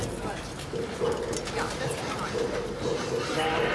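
Narrow-gauge passenger car rolling slowly on the rails: a steady rumble with uneven clacking of the wheels over the track, under indistinct passenger chatter.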